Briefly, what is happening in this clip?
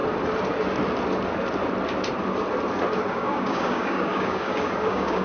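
Cable-hauled funicular car running along its rails, heard from inside the car: a steady rumble and hum with a few scattered clicks of the wheels on the track.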